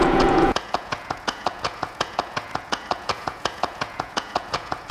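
Spatula chopping at a block of rice in a stainless steel pot: quick, even taps against the food and the pot, about six a second, following a short stretch of steady noise at the start.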